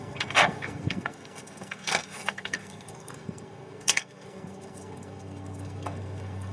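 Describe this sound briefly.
Sharp metal clinks and scrapes of a screwdriver or pry bar working a truck's front brake caliper loose from the rotor and bracket, a few separate strikes.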